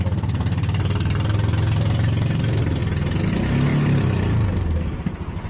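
Fishing boat's engine running steadily and loud. Its pitch rises and falls briefly about four seconds in, and it drops away a little after five seconds.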